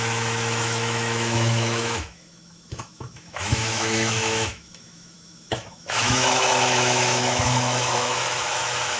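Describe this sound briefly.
Hand-held stick blender running with a steady motor hum, its blade chopping diced ginger in oil down in a tall plastic pot.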